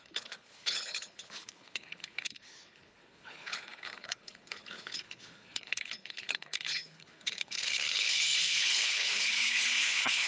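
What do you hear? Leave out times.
Zipline trolley pulleys running down a steel cable: a loud hiss with a whine that rises in pitch as the rider gathers speed, levels off and dips slightly.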